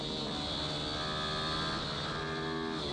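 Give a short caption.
Ohvale minibike's single-cylinder four-stroke engine being ridden hard on track, the revs climbing and dropping again and again through gear changes and corners, over steady wind rush.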